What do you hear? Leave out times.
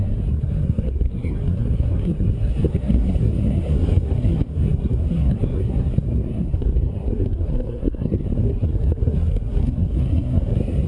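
Wind buffeting the camera's microphone during paraglider flight: a steady, fluttering low rumble with no engine tone.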